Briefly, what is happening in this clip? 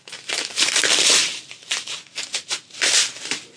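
Crinkling of clear plastic drill packets from a diamond painting kit as hands hold and turn them, in short irregular crackles that come and go.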